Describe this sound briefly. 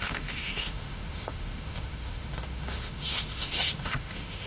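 Pages of a paper CD booklet being turned by hand.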